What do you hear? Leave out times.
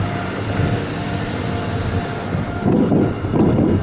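Ohmi Railway two-car electric train approaching at low speed, a steady rumble of wheels on rail.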